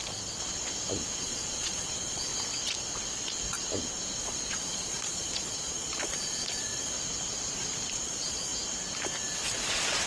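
Night insect chorus of the tropical rainforest: crickets and other insects trilling steadily at several high pitches, with scattered sharp clicks and a brief rustle about nine and a half seconds in.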